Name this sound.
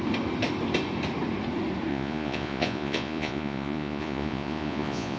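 passenger train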